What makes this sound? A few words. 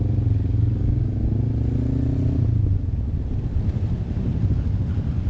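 motorcycle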